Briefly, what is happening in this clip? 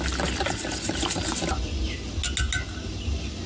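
Wire whisk beating a flour-and-water batter in a stainless steel bowl: a fast, irregular run of wet clicks and scrapes.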